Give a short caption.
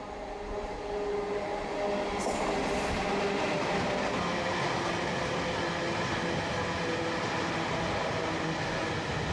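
A diesel freight locomotive passes close by.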